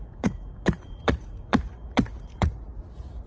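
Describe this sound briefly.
Hatchet chopping small chips off a chunk of pinewood held against a log.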